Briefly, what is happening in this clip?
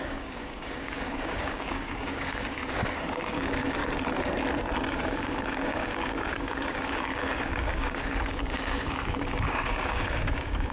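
Bicycle tyres rolling over a gravel dirt road, with wind on the camera microphone, a few sharp knocks over bumps and a steady low hum underneath.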